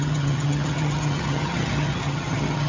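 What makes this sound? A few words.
air hose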